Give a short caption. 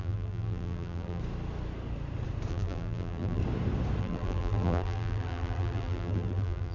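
Motor scooter running while being ridden along slowly, with a steady low rumble.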